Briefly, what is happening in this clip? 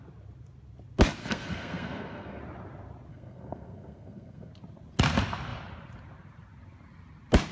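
Aerial fireworks going off: a quick run of sharp crackles.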